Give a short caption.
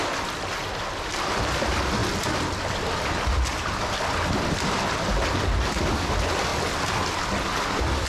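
A swimmer doing front crawl in a pool: continuous splashing from the flutter kick and arm strokes.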